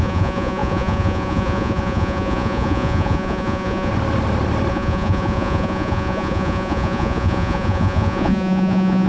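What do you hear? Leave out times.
Large touring motorcycle's engine idling steadily.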